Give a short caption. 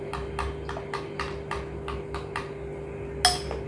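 A spoon clinking against a glass bowl while stirring yogurt mixed with chopped vegetables.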